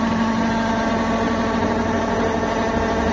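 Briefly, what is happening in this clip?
A 3 kW, 220 V electric pellet mill (Granulator 120) running under load, pressing compound feed with grass meal through a 2.5 mm die. It makes a steady hum with several constant higher whining tones.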